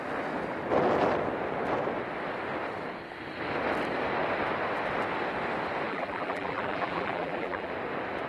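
Wind rushing over the camera's microphone during a fast descent of a groomed ski run, with the hiss of edges sliding over packed snow. It gets louder about half a second in.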